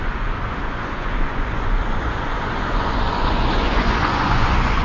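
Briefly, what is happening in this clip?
Road traffic: cars passing one after another.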